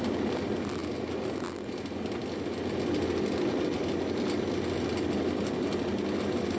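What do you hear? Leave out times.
Stephan UMSK 24 universal cutter-mixer running steadily, its blades and scraper arm turning through fish surimi paste to mix in the starch.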